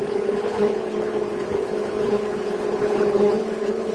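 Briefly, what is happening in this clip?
Honeybee swarm buzzing: a steady hum of many wings close by, wavering slightly in pitch, as the swarm flies around and settles into a cluster.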